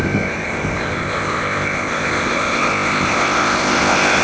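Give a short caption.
Caterpillar backhoe loader's diesel engine running as the machine drives along a paved road.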